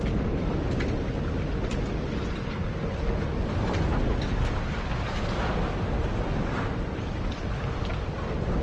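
Wind buffeting the microphone over open sea, with waves washing around the boat and a faint steady hum underneath.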